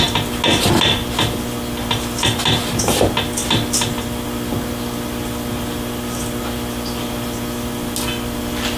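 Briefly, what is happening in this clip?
Scattered taps and clinks of a bowl and utensils over a steady hum as herring are dredged in ground oats.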